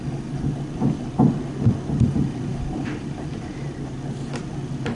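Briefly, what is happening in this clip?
Handling noise.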